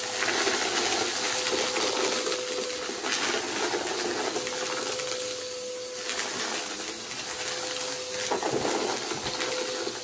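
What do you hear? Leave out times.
Aeroswift vacuum cleaner running with a steady motor whine, crackling and rattling as it sucks up crunchy debris.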